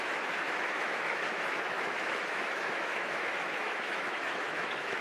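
Sustained applause from a large audience in a big hall, steady throughout and starting to fade near the end.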